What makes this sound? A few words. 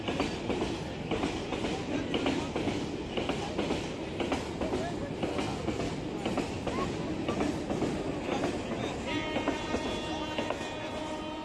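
freight train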